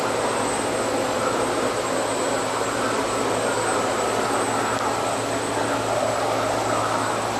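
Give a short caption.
2007 Techni Intec 612 waterjet running with its 66,000 psi Techni ESP 66 NXT pump.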